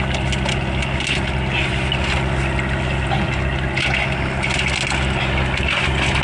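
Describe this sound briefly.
Steady low hum of an idling boat engine, with intermittent knocks, rattles and splashes as fish are worked out of a wire-mesh fish trap by hand.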